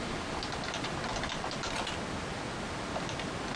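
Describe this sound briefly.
Typing on a computer keyboard.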